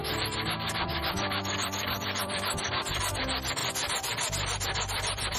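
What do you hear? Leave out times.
Hand saw cutting through a wooden log, with quick, even rasping strokes of the blade back and forth in the cut.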